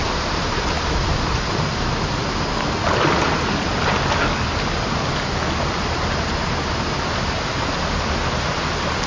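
Waterfall plunging into its basin: a loud, steady rush of falling water, with a couple of brief louder swells about three and four seconds in.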